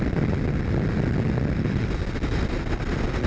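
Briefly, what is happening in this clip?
WMoto Longjia XDV 250i running at highway speed, its engine mixed with heavy wind rush on the microphone.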